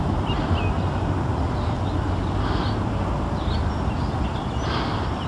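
Scattered short, faint bird chirps over a steady low background rumble.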